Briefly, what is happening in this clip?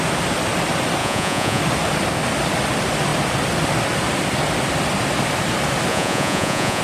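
Small waterfall pouring into a rock pool, with the stream running over rocks below: a steady, unbroken rush of water.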